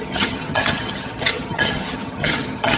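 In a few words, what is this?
spoon in bowl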